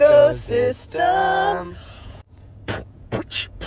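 A voice sings a few held notes for about two seconds. Then, after a brief pause, a beat of sharp, irregular percussive hits starts, roughly two or three a second.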